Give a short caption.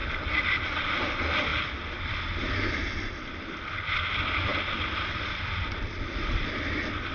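Edges sliding and scraping over packed, groomed snow during a downhill run.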